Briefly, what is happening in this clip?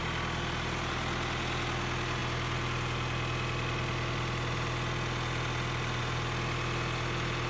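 John Deere 410 backhoe's engine idling steadily, run to warm up and charge the battery after sitting unused for about a month and a half.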